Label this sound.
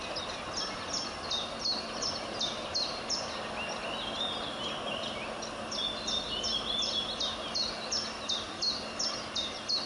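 chirping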